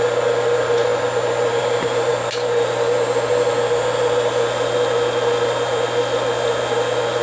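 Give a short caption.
2.2 kW water-cooled CNC spindle, driven by a Huanyang VFD, spinning up toward about 10,000 RPM over a steady electrical hum.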